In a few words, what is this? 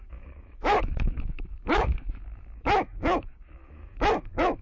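dog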